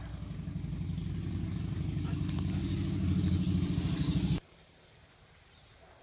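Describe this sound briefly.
An engine running steadily with a low drone that slowly grows louder.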